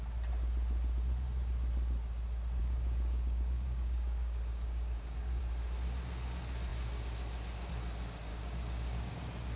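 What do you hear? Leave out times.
Ford 302 V8 idling steadily.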